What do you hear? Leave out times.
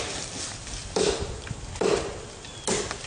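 SOG SOGfari 13-inch steel machete chopping into the trunk of a dead tree.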